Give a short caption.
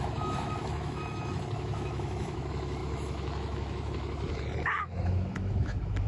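Ford Cargo truck's diesel engine running as the truck pulls away.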